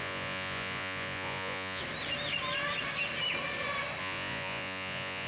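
A bird chirping in a quick run of high, rapidly warbling notes for about a second and a half, starting about one and a half seconds in, over steady outdoor background noise.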